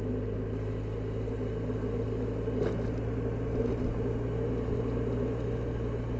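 Motor scooter engine running steadily while riding along a road, with road and wind noise.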